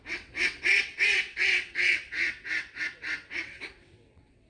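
A bird calling in a quick series of about a dozen short, harsh calls, about three a second, loudest early on and trailing off toward the end.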